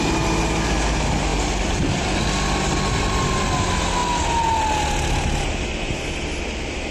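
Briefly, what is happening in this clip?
John Deere tractor's diesel engine running steadily under load while pushing and backing through loose sugarcane bagasse with its front blade.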